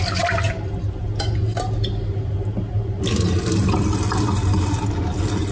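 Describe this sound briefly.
Kitchen tap water running into a stainless steel pot while brown rice is swished and rinsed by hand, the grains clicking against the metal. The rinse water is poured off into the sink, in several takes with short breaks between them.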